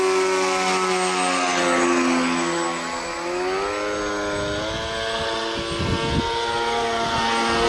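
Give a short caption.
Radio-controlled depron model airplane flying overhead, its motor and propeller giving a steady whine.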